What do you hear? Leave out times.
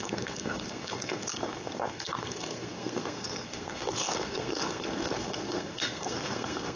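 Close-miked biting and chewing of fried chicken wings as meat is picked off the bone, with short crisp crunches throughout.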